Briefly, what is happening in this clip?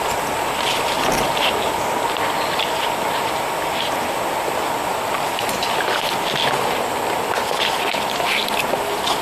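Irregular clicks, scuffs and scrapes of a climber working up a tree trunk on a rope aider and climbing stick: boots against the bark and steps, with metal harness hardware clinking.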